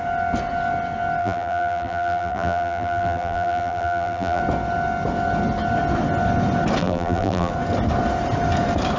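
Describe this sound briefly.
Osaka streetcars running on street track: a tram's wheels click sharply over the rail joints and crossings as it passes close. A steady high tone sounds under most of it.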